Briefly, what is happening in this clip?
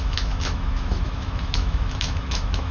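Gold foil wrapper being torn open and crinkled by hand: a scatter of short, sharp crackles over a steady low hum.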